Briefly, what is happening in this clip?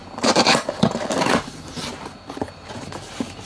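Cardboard box being opened and unpacked.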